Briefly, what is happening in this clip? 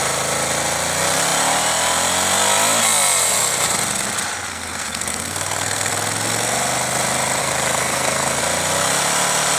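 2013 Moto Guzzi Griso's transverse V-twin running through its stock exhaust, idling with a lumpy beat and revved up and back down several times.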